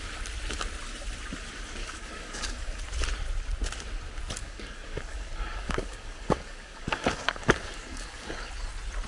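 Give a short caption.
A small mountain stream trickling steadily, with footsteps crunching over stones and leaf litter.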